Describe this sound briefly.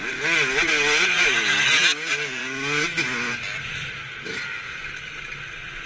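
Motocross bike engine on the move, revving up and falling back again and again through corners and straights, with wind noise on the bike-mounted microphone.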